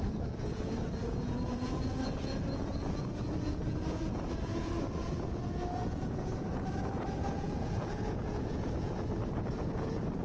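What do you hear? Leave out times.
Mumbai harbour line electric local train running.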